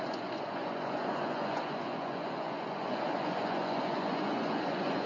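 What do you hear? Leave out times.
Steady hiss of heavy falling rain on a wet street.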